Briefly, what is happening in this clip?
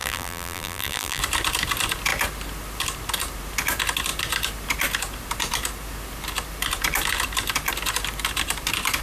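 Touch typing at about 60 words per minute on a KBParadise V60 Mini mechanical keyboard with tactile Cherry MX Clear switches: a dense, uneven run of key clacks with a few brief pauses.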